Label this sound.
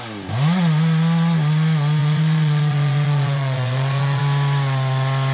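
chainsaw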